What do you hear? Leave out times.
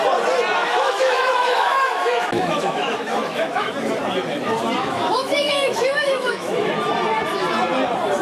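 Indistinct chatter of many voices talking over one another, from spectators at a football match, with no single clear speaker.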